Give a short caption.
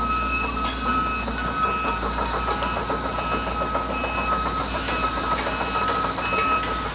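Volvo crawler excavator's diesel engine running and working, with its travel alarm beeping steadily.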